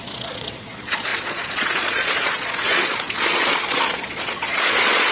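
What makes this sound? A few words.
plastic packaging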